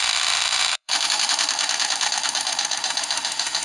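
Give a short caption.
Wilesco D4 toy steam engine running with a dense, steady hiss; after a short break its beat turns into a fast, even train of puffs that slows and fades until it stops, as the engine runs down.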